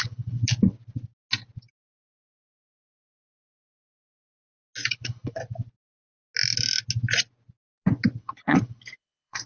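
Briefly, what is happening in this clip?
Paper being handled and slid over a craft mat.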